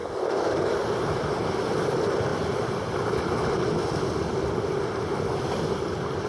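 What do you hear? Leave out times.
Choppy sea waves surging and splashing against a stone harbour wall, a steady wash of surf with wind buffeting the microphone.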